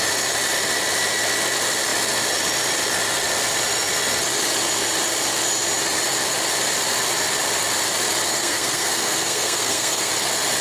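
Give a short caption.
Dumore tool post grinder running at high speed, its wheel grinding the tip of a hardened steel lathe center that the lathe turns slowly against it. The center is being reground to a 60-degree point. The sound is a loud, steady whine and grinding hiss that runs without a break.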